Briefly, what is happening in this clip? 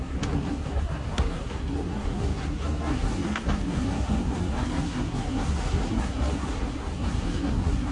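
A steam-hauled train running, heard from an open coach coupled right behind the 1927 SACM 040 T steam tank locomotive: a steady low rumble of wheels on track with a few scattered sharp clicks over rail joints.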